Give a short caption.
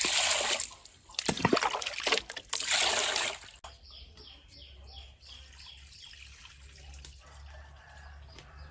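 Water poured and sloshed in a metal basin while food is washed.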